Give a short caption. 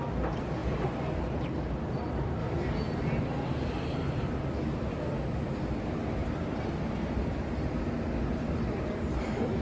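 Shopping-mall atrium ambience: a steady low rumble of building ventilation and machinery with an indistinct murmur of distant voices and a few faint clicks.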